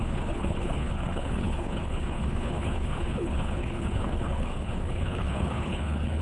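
Inside an MTA NovaBUS RTS transit bus: its diesel engine idles with a steady, loud low rumble while the bus stands. The rumble grows stronger about five and a half seconds in, as the engine picks up to pull away.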